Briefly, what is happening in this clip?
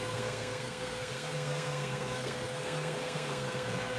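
Canister vacuum cleaner running steadily with a constant whine and rush of air, while a dog growls and barks at its floor head in long low stretches.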